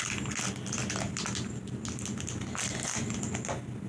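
Foil wrapper of a Pokémon card booster pack crinkling and crackling as it is handled and opened, an irregular string of short crackles.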